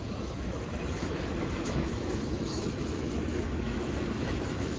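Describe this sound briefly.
Empty intermodal double-stack well cars of a freight train rolling past, their steel wheels running steadily over the rails.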